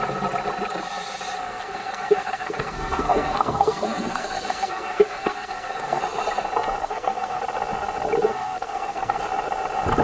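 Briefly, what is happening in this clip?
Underwater ambience: a steady hum made of several held tones, with scattered short clicks and a few swells of low rushing noise.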